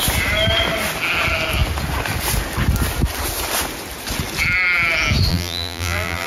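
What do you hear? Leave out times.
Zwartbles sheep bleating: a few faint calls.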